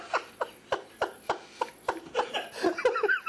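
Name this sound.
laughter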